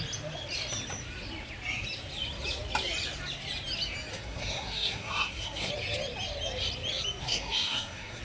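Many small birds chirping together in a dense, continuous chorus of short, high chirps and twitters.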